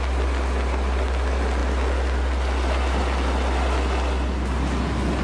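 Mountain stream rushing over rocks in a boulder-strewn valley bed: a steady, deep rush of water.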